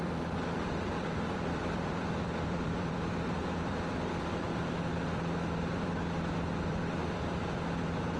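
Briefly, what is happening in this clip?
Robin 2120 light aircraft's piston engine and propeller droning steadily in cruise, heard from inside the cockpit.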